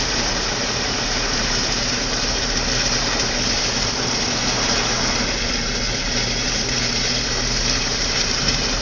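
Downed live power line arcing: a steady hiss with a low electrical hum, heard from inside a car.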